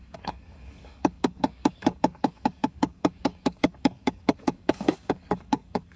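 Plastic bottle of school glue knocked in quick, even taps, about five a second, while held upside down over a plastic container to get the last glue out. A few softer clicks come first, then the loud taps run for about five seconds and stop.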